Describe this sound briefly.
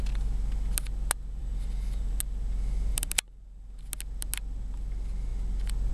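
Burning dry grass and brush crackling with scattered sharp pops over a steady low rumble.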